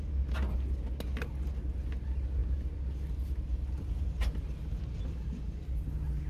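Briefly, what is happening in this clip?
A vehicle driving on a rough dirt road, heard from inside the cab. There is a steady low rumble from the engine and tyres, and frequent clinking rattles and knocks as it goes over bumps.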